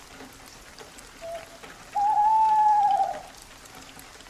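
Steady light rain with a whistle-like call over it: a short lower note about one and a half seconds in, then a louder, longer note a little higher, held for over a second and sinking slightly at the end.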